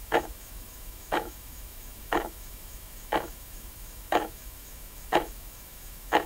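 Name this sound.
clock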